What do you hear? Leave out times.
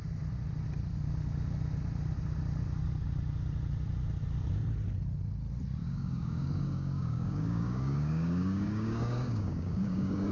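Motorcycle engine running while riding, heard from a camera mounted on the bike, mostly at a steady pitch.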